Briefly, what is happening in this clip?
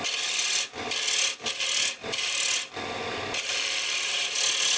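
Bowl gouge cutting the spinning cherry rim on a lathe.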